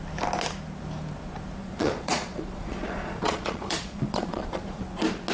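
Aluminium carry case's metal toggle latches being snapped shut: a series of sharp metallic clicks, several in close pairs.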